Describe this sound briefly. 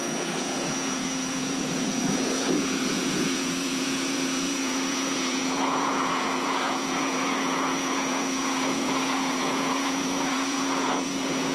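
A 2200 PSI pressure washer kicks on suddenly and runs steadily, its pump motor humming with a high whine under the hiss of the water spray.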